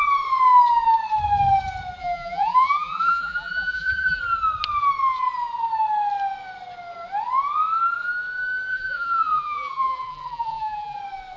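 Emergency-vehicle siren sounding a slow wail: each cycle rises quickly, then falls slowly over about four seconds, repeating steadily.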